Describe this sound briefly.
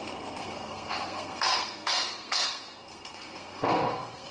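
Steady hiss of a stick-welding arc on a steel C-channel, broken by about five sharp metallic clanks that ring briefly.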